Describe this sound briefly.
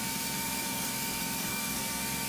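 Cirrus SR22's engine and propeller droning steadily in flight, heard inside the cockpit as an even hiss with a few steady whining tones.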